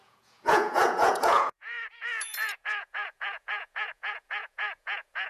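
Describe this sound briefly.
A succession of different animal calls cut one after another.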